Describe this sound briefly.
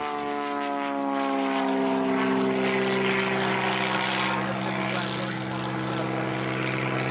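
Single-engine propeller aerobatic plane flying overhead, its piston engine and propeller drone sliding down and up in pitch as it passes and manoeuvres.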